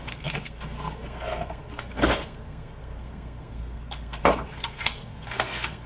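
Groceries and their packaging being handled and set down: scattered knocks and rustles, the loudest knock about two seconds in.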